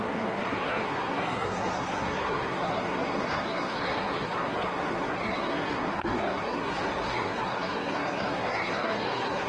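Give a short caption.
Shallow mountain stream running steadily over stones, with songbirds chirping and trilling faintly in the background.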